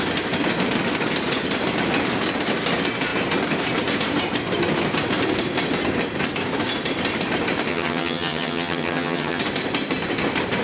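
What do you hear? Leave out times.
Empty coal hopper cars of a freight train rolling past at steady speed, their steel wheels clattering steadily on the rails with a continuous run of fine clicks.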